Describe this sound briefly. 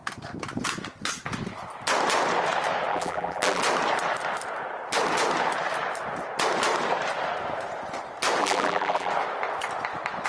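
AR-15 rifle fired in rapid strings of shots that echo, string after string.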